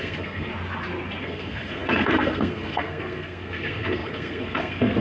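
Several sharp clicks and knocks of kitchenware being handled at a gas stove, with a loud cluster about two seconds in, a single knock a second later and another cluster near the end.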